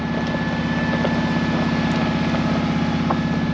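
Mercedes-Benz G-Class engine running steadily at low revs, heard from inside the cabin.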